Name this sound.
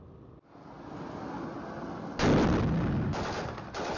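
gunfire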